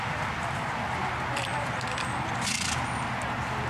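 A horse moving on soft sand arena footing: faint hoofbeats over a steady background hiss, with a few light clicks. One short, loud puff of noise comes about three quarters of the way through.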